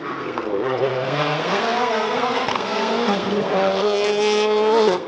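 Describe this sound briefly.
Hyundai i20 WRC rally car's 1.6-litre turbocharged four-cylinder engine driven flat out, revving up and dropping again and again through gear changes as the car is thrown into slides, with tyre squeal.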